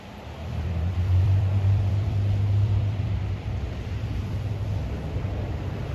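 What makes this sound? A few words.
train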